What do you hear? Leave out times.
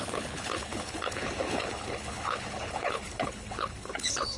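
American coots calling at close range.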